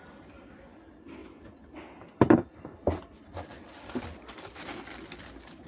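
Plastic wrapping crinkling and rustling in irregular crackles from about three and a half seconds in, as the bagged hot air rework station is handled, after a single dull thump about two seconds in.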